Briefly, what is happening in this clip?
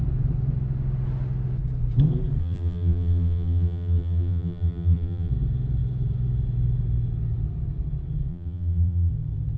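2004 Ford Mustang GT's 4.6-litre two-valve V8 through a full aftermarket exhaust, heard from inside the cabin.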